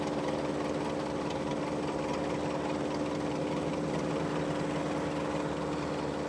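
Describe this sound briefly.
Piper Cub floatplane's piston engine and propeller running.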